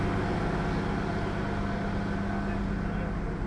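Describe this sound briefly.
A stationary transit bus with its engine running.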